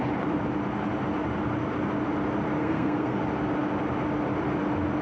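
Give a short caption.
MTR Island Line M-Train electric metro train running between stations, heard from inside the car: a continuous rumble of wheels on rail with a steady electrical hum.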